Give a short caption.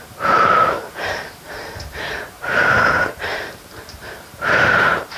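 A woman's heavy breathing while she exercises.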